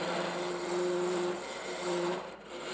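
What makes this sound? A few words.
wood lathe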